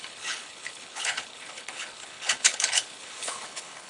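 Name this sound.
hand tool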